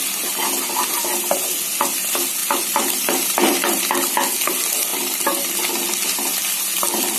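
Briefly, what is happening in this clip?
Scrambled eggs sizzling in hot oil in a kadai on high flame.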